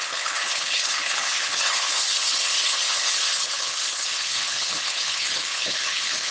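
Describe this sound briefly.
Boiled vermicelli sizzling steadily in ghee in a non-stick wok over medium heat as it is stirred with a silicone spatula.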